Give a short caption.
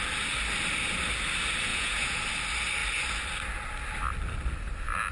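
Wind rushing past a camera on a paraglider in flight: a steady hiss over a low rumble.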